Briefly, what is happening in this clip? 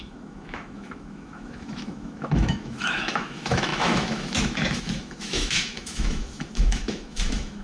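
Drawers and cupboards being opened and shut while someone rummages through them, with scattered knocks and clunks.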